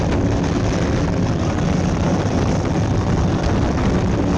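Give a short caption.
Offshore powerboats running flat out on open water: a steady engine drone under rushing water, spray and wind buffeting on the microphone.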